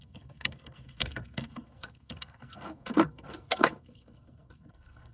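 Plastic clicks and rattles as the black vent hoses are unclipped from the cell modules of a Prius hybrid battery pack, with two sharper clicks between two and a half and three and a half seconds in.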